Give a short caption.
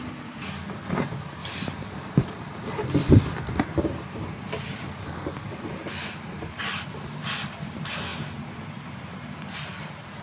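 Latex balloons being handled and blown up by mouth: scattered short rubber squeaks and rubs, with puffs of breath into the balloon.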